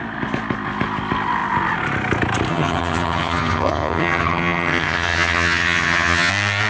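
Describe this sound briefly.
Trials motorcycle engine revving up and down in short throttle blips as the bike is ridden slowly along a fallen log.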